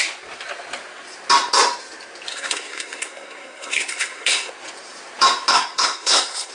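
Eggs being cracked one after another against a stainless steel mixing bowl: a series of short, sharp taps and knocks of shell on metal, coming in clusters every second or two.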